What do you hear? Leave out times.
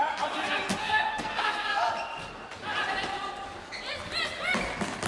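Several sharp hits of a football being kicked and bouncing on a sports-hall floor, echoing in the hall, among shouts and chatter from players and onlookers.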